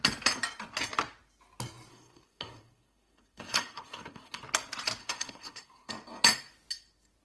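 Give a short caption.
Black aluminium extrusion rails of a delta 3D printer frame being taken from a cardboard box and laid on a table, clinking and scraping against each other in irregular bursts of metallic clatter.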